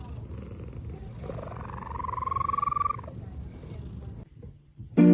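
Long-haired cat purring while being stroked, with one long, slowly rising meow about a second in. Near the end a loud short cry cuts in.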